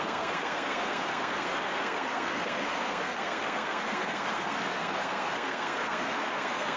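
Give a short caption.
Rushing river water, a steady, even hiss-like roar with little deep rumble.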